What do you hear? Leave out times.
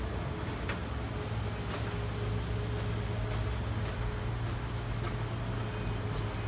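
Caterpillar hydraulic excavator's diesel engine running steadily as it digs and swings.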